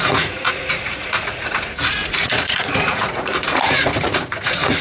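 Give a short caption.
LEGO Great Ball Contraption module running: small plastic LEGO balls clicking and clattering through the plastic tracks and lifts.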